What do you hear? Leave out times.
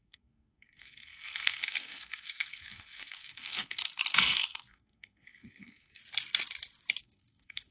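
A bar of soap being shaved and cut with a snap-off utility knife blade.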